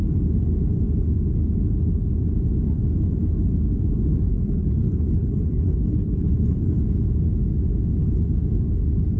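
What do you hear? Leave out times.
Cabin noise inside a Boeing 737-800 airliner: a steady, loud low rumble of its CFM56-7B jet engines and airflow, with no change in pitch or level.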